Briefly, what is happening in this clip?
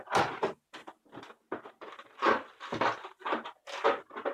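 Latex balloons rubbing and squeaking against each other as a small yellow round balloon is pressed into the centre of a white twisted-balloon flower, in irregular stretches with short pauses.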